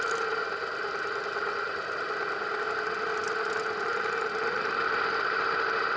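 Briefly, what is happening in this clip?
Harley-Davidson motorcycle engine running at low speed as the bike rolls out with a group of other motorcycles.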